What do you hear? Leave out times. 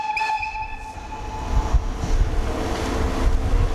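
Steam locomotive standing with steam hissing.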